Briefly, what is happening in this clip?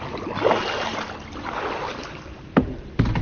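Kayak and paddle scraping along and knocking against a corrugated metal culvert pipe as the kayak is pushed into it: rustling and scraping.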